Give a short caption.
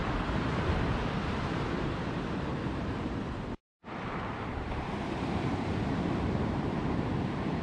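Sea surf breaking and washing foam over a pebble beach.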